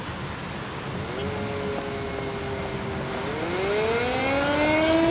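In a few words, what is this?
siren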